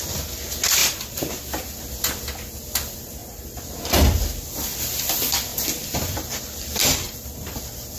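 Three dull knocks or bumps, about half a second in, just past three and a half seconds in and about six and a half seconds in, the middle one loudest and deepest, with fainter clicks between them.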